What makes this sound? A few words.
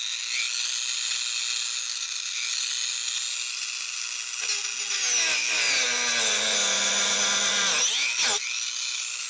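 rotary tool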